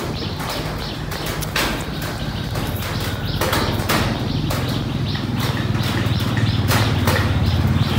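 Scattered light clicks and taps of a wristwatch being handled, with a low hum growing louder over the last few seconds.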